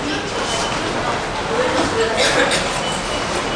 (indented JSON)
{
  "title": "Tokyo, entrance to the Ochanomizu station - evening commuters",
  "date": "2013-03-28 22:10:00",
  "description": "the place was dense with people, talking and rushing somewhere, beeps of the tickets gates, utility man cleaning the floor and moving stuff.",
  "latitude": "35.70",
  "longitude": "139.76",
  "altitude": "18",
  "timezone": "Asia/Tokyo"
}